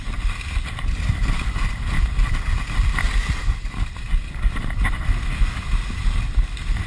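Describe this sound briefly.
Skis hissing and scraping over snow during a telemark descent, with wind rumbling on a chest-mounted action camera's microphone.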